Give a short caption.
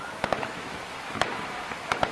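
Fireworks shells bursting in a rapid, uneven series of sharp bangs, some in quick pairs, over a steady crackling hiss.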